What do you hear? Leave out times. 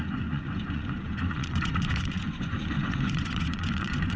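Unpowered soapbox cart rolling fast downhill on asphalt: a steady low rumble from the wheels and chassis, with many small clicks and rattles.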